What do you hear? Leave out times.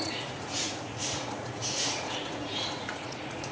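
Gol gappay puris deep-frying in hot oil in an aluminium pot, a steady sizzle with scattered crackling as hot oil is spooned over them with a metal spoon.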